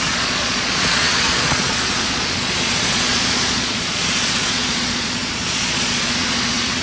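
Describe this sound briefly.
Electric steam mop running.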